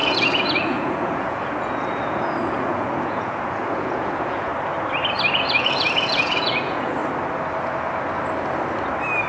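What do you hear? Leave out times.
Carolina wren singing.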